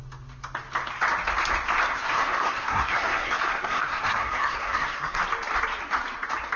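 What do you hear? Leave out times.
The last ringing notes of the guitar and handpan die away.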